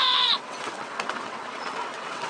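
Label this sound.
child, miniature train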